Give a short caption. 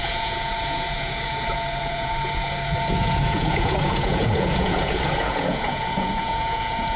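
Muffled underwater sound through a GoPro HERO4 Silver's dive housing: a scuba diver's breathing and bubbles.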